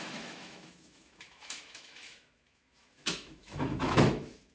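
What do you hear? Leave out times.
Clattering and knocking as a plastic feed bin and a metal dog bowl are handled while dog food is scooped.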